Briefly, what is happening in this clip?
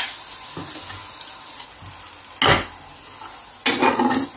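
Slotted plastic spatula tapping and scraping against a small stone-coated nonstick frying pan while a thin batter cracker is flipped and lifted: scattered sharp clicks and knocks.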